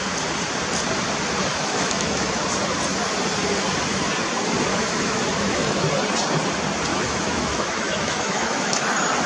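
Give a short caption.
Steady city street noise: a continuous hiss and rumble of traffic, with faint voices mixed in.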